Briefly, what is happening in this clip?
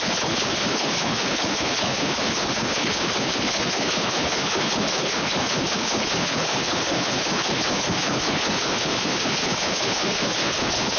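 40 mm L/70 autocannon firing continuously in rapid automatic fire, loud shots following one another without a break.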